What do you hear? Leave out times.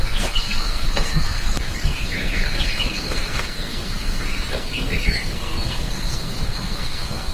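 Outdoor dawn ambience.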